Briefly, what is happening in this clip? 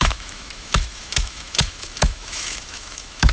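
Small axe chopping a thin branch.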